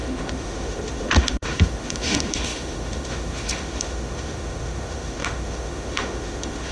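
Makeup products being handled: a quick cluster of sharp clicks and taps about a second in, as from a plastic compact being opened, then a few lighter scattered clicks.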